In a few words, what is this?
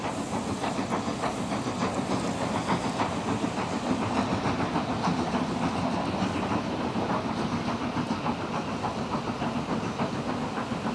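steam locomotive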